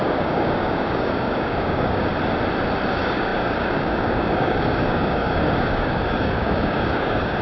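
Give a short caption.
Baltic Sea waves breaking on a sandy beach.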